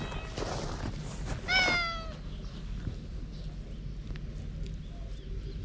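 Cat meowing twice: short calls that fall slightly in pitch, one at the very start and a louder one about one and a half seconds in.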